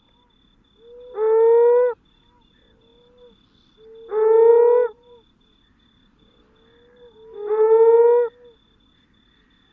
Temeraire Rd, Rottnest Island WA, Australien - Sounds of Moaning Frogs and Paradise Shelducks in the night
Moaning Frogs calling from burrows in the ground. Shelducks calling from nearby lake, on a calm and warm night. Recorded with a Sound Devices 702 field recorder and a modified Crown - SASS setup incorporating two Sennheiser mkh 20 microphones.
Western Australia, Australia, May 2012